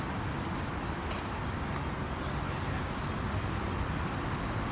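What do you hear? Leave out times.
Steady rolling and wind noise from a bicycle moving along a paved path, with road traffic in the background.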